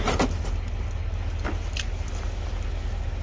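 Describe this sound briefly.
Cardboard boxes and plastic packaging rustling and knocking as they are shifted by hand.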